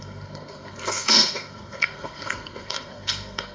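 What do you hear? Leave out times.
Close-miked sounds of a person eating pounded yam fufu with black soup by hand: wet chewing, lip smacks and squelches, as a string of short sharp clicks.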